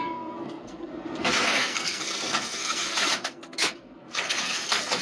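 Metal clang inside a self-propelled howitzer's turret, with a short ringing tone, as the crew handles ammunition between shots. It is followed by two stretches of loud rushing noise, the first lasting about two seconds and the second starting about four seconds in.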